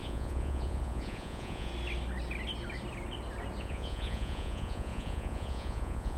慈能宮, Xincheng Township - In front of the temple
In front of the temple, Birds, The weather is very hot
Zoom H2n MS+XY
Hualien County, Taiwan, 27 August 2014